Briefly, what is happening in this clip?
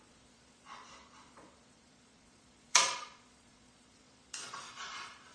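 Metal clicks and clanks of locking pliers and clamps being set on a square-tube steel frame.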